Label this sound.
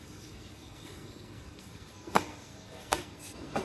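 knocks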